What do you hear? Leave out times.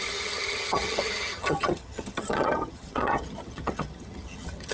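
Framing nail gun driving 90 mm ring-shank nails into a softwood loft frame.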